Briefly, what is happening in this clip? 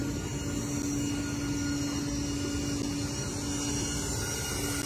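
Hyperion XP-1 hydrogen fuel-cell electric car running: a steady airy whir with a constant low hum.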